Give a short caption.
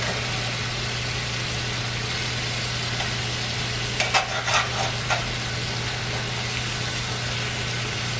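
New York strip steaks sizzling in butter in a cast-iron skillet: a steady frying hiss over a low hum.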